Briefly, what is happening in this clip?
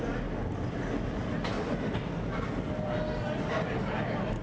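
Schwarzkopf steel roller coaster train running at speed along its track, with a steady loud rumble of wheels on steel rails and constant clattering.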